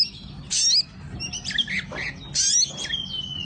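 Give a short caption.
Caged sunbird singing excitedly in repeated bursts: rapid, high-pitched chattering trills, mixed with a few short descending whistles.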